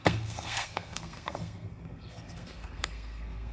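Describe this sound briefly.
Paper catalogue pages being handled and turned.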